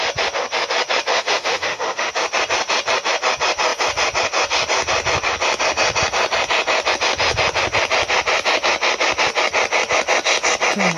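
Spirit box, a handheld radio sweeping rapidly through stations, giving out a steady chopped hiss of static that pulses about six times a second, each pulse a jump to a new frequency.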